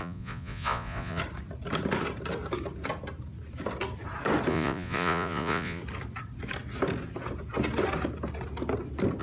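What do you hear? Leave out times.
Corrugated cardboard box being folded and assembled by hand: irregular scrapes, creaks and taps as the panels are bent up along their creases and the flaps tucked in.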